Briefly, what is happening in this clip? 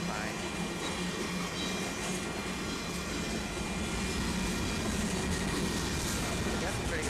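Freight cars of a Union Pacific train rolling past close by: a steady rumble of steel wheels on the rails, with a few sharp clicks from the wheels over the rail joints.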